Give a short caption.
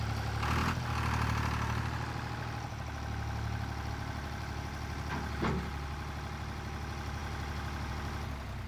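Universal 453 DT four-wheel-drive loader tractor's diesel engine running steadily as the tractor drives and manoeuvres, its note rising and falling slightly, with three short knocks along the way.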